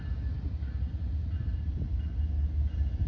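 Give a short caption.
Train rumbling past with a heavy, steady low drone that grows louder.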